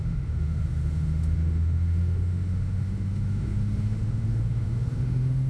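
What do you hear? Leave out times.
Infiniti G-series sedan's V6 engine heard from inside the cabin while driving.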